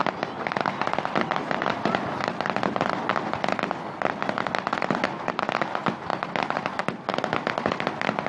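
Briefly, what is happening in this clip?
Fireworks going off in a dense, continuous stream of rapid pops and bangs with no pause.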